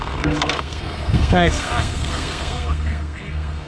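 Wind buffeting the microphone and skis running and scraping on groomed snow during a fast downhill run, with a brief voice call about one and a half seconds in.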